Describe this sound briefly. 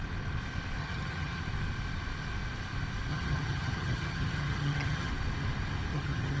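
AJS Tempest Scrambler 125's single-cylinder four-stroke engine running at a steady road speed, heard from on the bike with wind rushing past.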